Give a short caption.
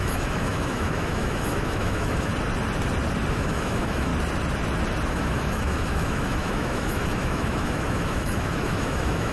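Steady hiss of background room noise.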